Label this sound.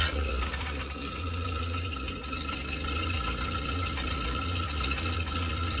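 car engine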